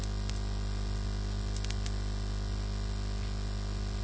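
Steady low electrical mains hum with background hiss from the recording setup, with a few faint clicks.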